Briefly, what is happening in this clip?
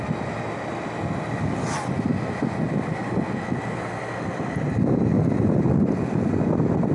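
Wind rushing over the microphone and road noise from a moving motorbike.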